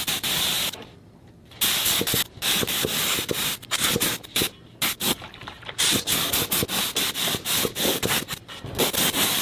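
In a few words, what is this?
spray gun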